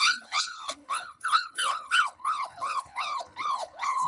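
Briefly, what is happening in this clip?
Four-week-old wolfdog puppies whining and whimpering.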